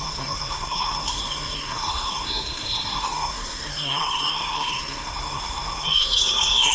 華龍巷, Yuchi Township, Nantou County - In the woods
Birds singing, in the woods